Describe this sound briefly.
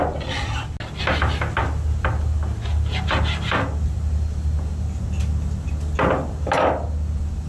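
Meat cleaver chopping a raw whole chicken into quarters on a wooden cutting board: irregular sharp knocks of the blade through the bird and onto the board, a dozen or so spread out with short pauses between.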